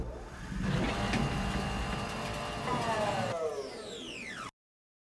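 A vehicle engine running loud and rumbling, its pitch falling away over the last second or two before the sound cuts off suddenly about four and a half seconds in.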